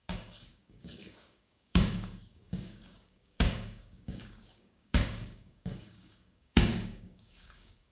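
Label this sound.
dough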